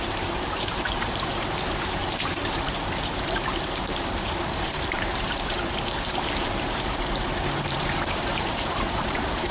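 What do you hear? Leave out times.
Water falling from a garden water-curtain waterfall and splashing steadily into a pond: an even, unbroken rush of water with many small splashes.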